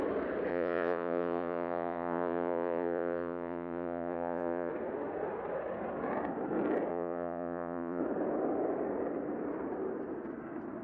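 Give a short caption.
Mitsubishi F-2 fighter's single turbofan jet engine at high power as the jet flies low and climbs away from a low approach.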